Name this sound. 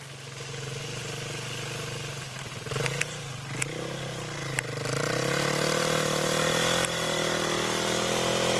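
quad engine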